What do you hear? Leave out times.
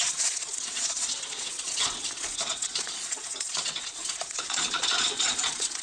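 Budgerigars cracking and husking seeds in their beaks: a constant fine crackle of tiny clicks.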